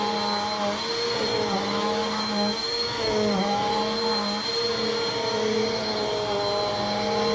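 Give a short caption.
Corded upright vacuum cleaner running steadily with a high whine.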